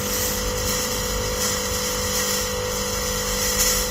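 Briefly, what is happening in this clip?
Steady electric hum with a strong mid-pitched tone, from a thermal fogging machine running inside a closed car cabin.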